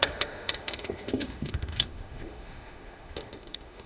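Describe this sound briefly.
Handling noise on a fishing boat as a small bass is worked off a swallowed hook.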